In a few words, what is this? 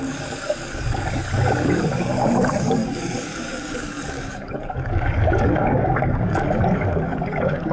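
diver bubbles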